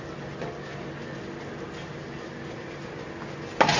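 Sliced peaches in balsamic vinegar and broth simmering faintly in a cast iron skillet. A spatula knocks sharply against the skillet about three and a half seconds in, the loudest sound.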